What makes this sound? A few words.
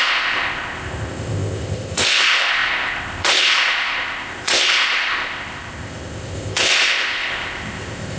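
rifle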